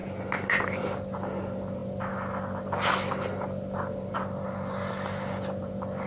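Paper and pen handling on a desk: a sharp tap near the start, a sheet of paper sliding and rustling about three seconds in, then faint strokes of a felt-tip marker on the paper, over a faint steady hum.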